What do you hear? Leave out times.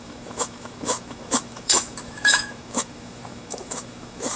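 Close-miked chewing of a mouthful of beef noodle soup.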